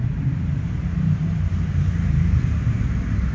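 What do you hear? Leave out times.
Steady low rumble of road traffic, with the engines of passing vehicles swelling and fading a few times.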